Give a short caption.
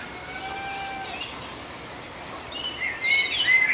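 Small birds singing, many short chirps and whistles.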